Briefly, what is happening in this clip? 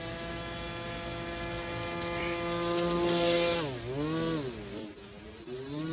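RC airboat's electric motor and air propeller running with a steady whine that grows louder as the boat comes close.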